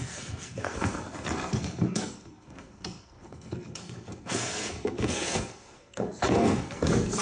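Unpacking noise: irregular rustling, scraping and knocking as a box and its packing are handled and opened, with a louder run of knocks near the end.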